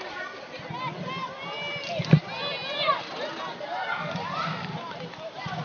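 Girls' voices calling out across an outdoor field at a distance, with one sharp crack about two seconds in: a field hockey stick striking the ball.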